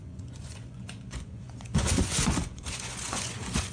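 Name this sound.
tissue paper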